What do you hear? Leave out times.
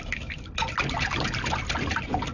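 Wire whisk beating a thin milk-and-water yeast mixture in a glass bowl.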